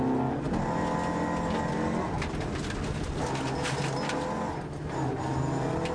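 Opel Ascona rally car's engine working hard, heard from inside the cabin, its note dipping and picking up again several times as it lifts and changes gear. Sharp clicks come through between about two and five seconds in.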